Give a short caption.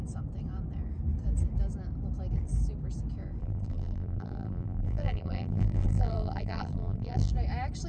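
A woman talking in a car's cabin over the steady low rumble of the car being driven.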